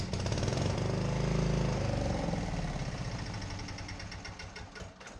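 27 HP Briggs & Stratton V-twin running on one cylinder, with a rapid string of firing pulses; it swells about one and a half seconds in, then slows, fades and dies about five seconds in. It quits because it is starved of fuel: its vacuum fuel line is off.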